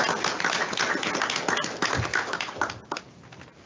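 A small audience clapping, fading away about three seconds in.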